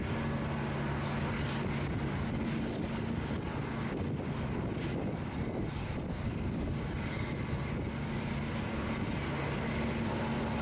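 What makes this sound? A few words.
locomotive engine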